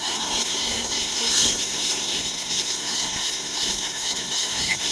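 Lure-coursing machine reeling in the lure line, its line and pulleys giving a fast, steady mechanical ticking and squeaking, several times a second.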